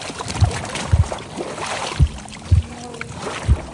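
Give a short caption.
Water sloshing and lapping against a boat at sea.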